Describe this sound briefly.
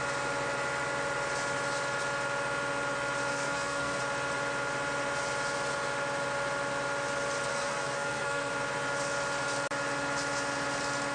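Concrete batch plant machinery and a truck mixer running steadily: a low engine-like hum with steady whining tones over a hiss.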